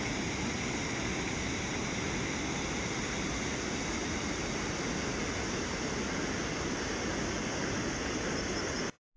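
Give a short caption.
Flash-flood water rushing in a wadi, muddy water pouring over a low weir in a steady, even roar.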